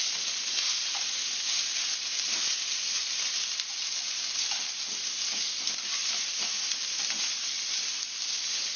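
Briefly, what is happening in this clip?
Cubes of pork belly sizzling in a frying pan: a steady frying hiss with an occasional sharp pop of spitting fat.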